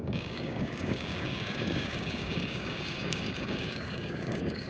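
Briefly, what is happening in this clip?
Wind buffeting the microphone: a steady, rough rumble.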